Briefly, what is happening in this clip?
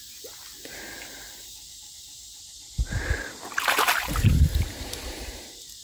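Shallow creek water running with a steady faint hiss.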